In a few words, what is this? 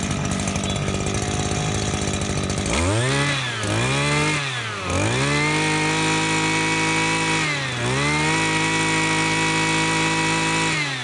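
brush cutter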